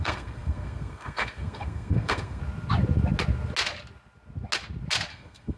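Three-foot 550 paracord snake whips with dyneema crackers being cracked over and over: about eight sharp cracks, roughly one a second, some coming in quick pairs less than half a second apart.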